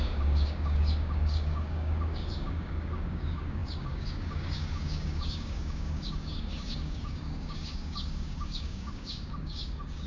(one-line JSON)
{"title": "慶安廟, 宜蘭市黎明里 - In the temple plaza", "date": "2014-07-26 11:47:00", "description": "In the temple plaza, Traffic Sound, Birds\nSony PCM D50+ Soundman OKM II", "latitude": "24.74", "longitude": "121.77", "altitude": "7", "timezone": "Asia/Taipei"}